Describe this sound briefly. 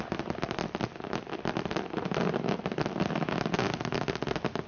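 A star mine fireworks barrage heard from a distance: many aerial shells bursting in quick succession, a dense, continuous rattle of overlapping bangs.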